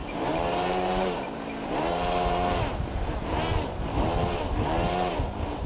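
Model plane's ASP 61 four-stroke glow engine being throttled up and back down five times in short bursts, its pitch rising and falling with each burst, as the model sits or rolls on the ground.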